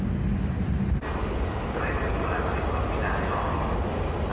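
Crickets chirping in a steady, high-pitched trill over a low background rumble, which drops off abruptly about a second in.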